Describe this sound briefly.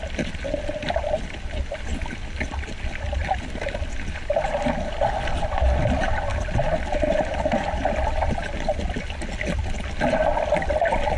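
Water sloshing and gurgling, heard muffled underwater while snorkeling, over a constant low rumble, with swells that come and go.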